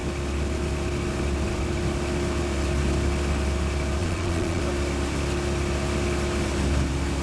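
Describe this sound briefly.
A motorboat's outboard engine running steadily at constant speed: an unbroken drone with a low rumble underneath and several steady tones over it.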